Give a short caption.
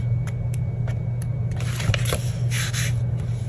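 Sticker book pages being turned and handled.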